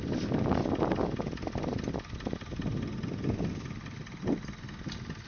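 Wind buffeting a phone's microphone: an uneven low rumble that rises and falls in gusts.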